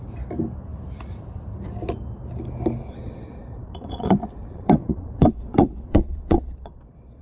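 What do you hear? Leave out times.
Hammer blows on a steel punch, driving the inner front-wheel bearing race out of a 1990 Toyota Pickup hub. A light metallic clink comes first.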